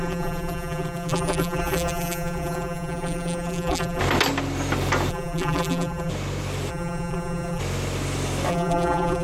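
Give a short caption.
John Deere 310A backhoe's engine running steadily as the bucket works through the mud around a stump.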